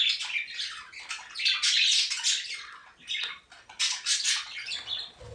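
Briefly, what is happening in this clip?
Budgerigar chattering.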